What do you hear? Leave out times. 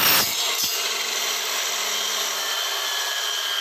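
Electric miter saw cutting through a taped bundle of aluminum window-screen frame profiles at a 45-degree angle.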